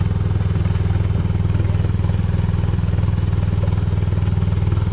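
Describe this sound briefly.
A boat's engine running steadily: a deep, even, pulsing drone.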